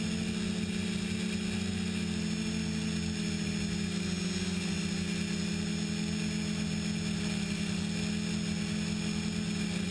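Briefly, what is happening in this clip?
TBS Discovery quadcopter's electric motors and propellers running in flight, close up on the airframe: a loud steady hum whose pitch wavers slightly as the throttle changes.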